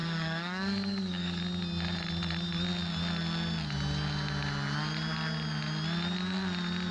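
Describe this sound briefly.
X550AIOP quadcopter's brushless motors and propellers humming in flight, heard from the onboard camera: a steady buzzing tone that rises and falls in pitch as the throttle changes.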